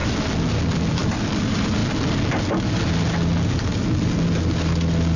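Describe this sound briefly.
Heavy rain pelting the roof and windshield of a moving car, a steady dense hiss with a low rumble underneath.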